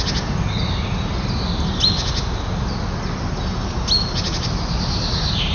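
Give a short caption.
Outdoor nature ambience: several small birds calling and singing.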